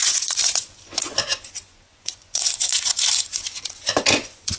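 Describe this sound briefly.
A hockey card pack being pulled from its box and its wrapper torn open, heard as four bursts of crackly tearing and crinkling.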